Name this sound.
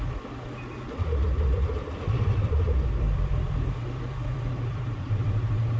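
snowmobile engine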